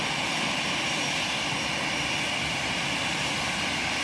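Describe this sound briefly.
Airbus A340's four jet engines running at taxi power as the airliner rolls slowly in: a loud, steady rush with a thin high whine over it.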